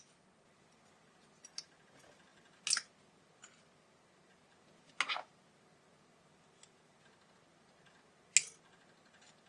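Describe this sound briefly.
Small flush cutters snipping excess plastic off a 3D-printed part: about twenty sharp snaps at irregular intervals, some much louder than others.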